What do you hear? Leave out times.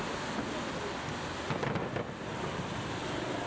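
Aerial fireworks shells bursting one after another, a continuous booming rumble.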